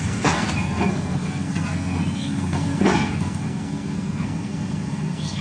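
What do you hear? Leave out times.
LiuGong 922D crawler excavator's diesel engine running steadily as it digs, with four brief scrapes of the bucket in the soil.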